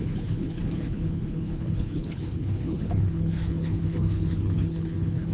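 A bass boat's motor running with a steady low hum.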